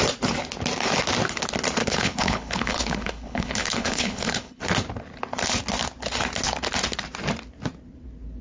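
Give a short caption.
Plastic snack bag crinkling as it is handled and cut open with scissors.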